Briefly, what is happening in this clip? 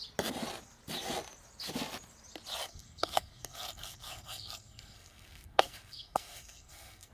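Wooden pestle pounding and grinding rose petals with sugar in a clay bowl: a dense run of irregular knocks.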